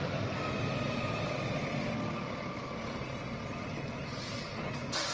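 Rear-loading garbage truck's engine running steadily, with a loud hiss of air from its air brakes for about a second near the end.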